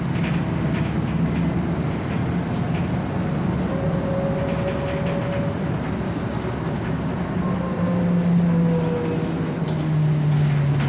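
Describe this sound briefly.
Cabin sound of a MAN Lion's Classic city bus on the move: its MAN E2876 straight-six CNG engine drones steadily, with a whine from the ZF Ecomat 6HP504C automatic gearbox that rises and falls as the bus changes speed.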